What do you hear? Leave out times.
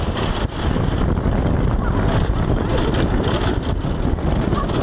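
Black Cat go-kart's small engine running steadily as the kart drives along a bumpy dirt track, heard close up from the kart itself.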